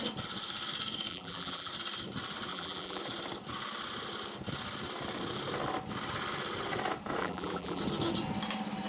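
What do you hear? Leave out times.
A hand-held turning tool scraping into a large log spinning on a wood lathe, peeling off thick shavings in repeated strokes with brief pauses, over the steady hum of the running lathe.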